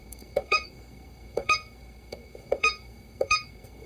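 Cellpro PowerLab 8 charger's front-panel buttons being pressed while it is set up for a regen discharge: each press is a soft click followed by a short high beep from the charger, about one a second, five times.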